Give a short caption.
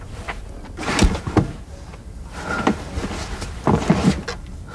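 Irregular knocks, clicks and rustling of things being handled inside a car.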